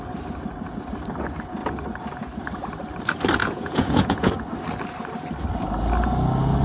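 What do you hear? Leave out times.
Small boat's engine idling with a steady hum, with occasional knocks of fishing gear against the hull.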